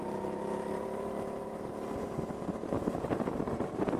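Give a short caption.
Go-kart engine running hard at speed, heard from the driver's seat, its pitch climbing again and again as the kart accelerates out of the corners.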